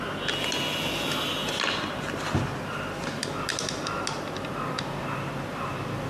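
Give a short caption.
Plastic clicks and knocks from a Play-Doh ice cream playset being handled, over a steady background hiss.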